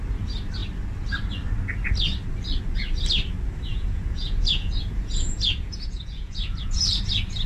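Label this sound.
bird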